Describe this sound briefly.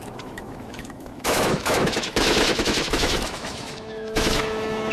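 Film soundtrack of automatic machine-gun fire.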